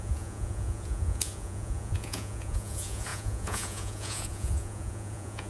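A couple of sharp clicks, then a sheet of paper rustling as it is picked up off the desk and turned around.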